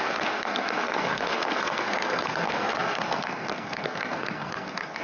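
Audience applauding: a dense patter of hand claps that thins out and fades away near the end.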